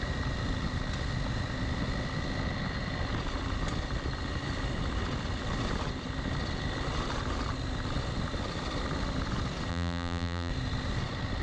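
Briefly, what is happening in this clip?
Adventure motorcycle under way at a steady pace: engine running with a heavy rush of wind over the microphone, level and unbroken.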